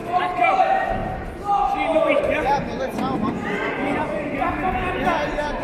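Voices calling out loudly over crowd chatter in a large, echoing hall.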